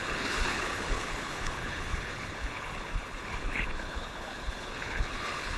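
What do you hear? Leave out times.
Ocean surf washing and breaking over a rocky shoreline, with wind buffeting the microphone. A few short faint clicks stand out now and then.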